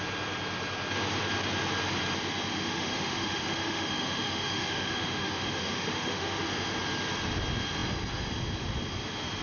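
Fire engine's pump running steadily with a high whine, its hoses charged; a deeper rumble joins about seven seconds in.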